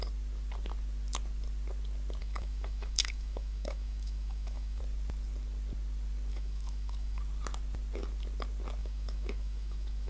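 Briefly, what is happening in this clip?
Close-miked biting and slow chewing of crunchy pieces of edible clay coated in a wet clay paste: scattered sharp crunches and moist mouth clicks, over a steady low hum.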